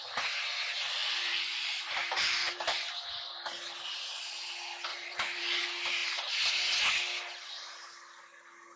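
Vacuum cleaner running with a steady motor hum, its hose nozzle sucking air and brushing and scraping over the dryer's metal top panel, with scattered knocks as the nozzle bumps the panel. The sucking rush falls away in the last couple of seconds while the hum carries on.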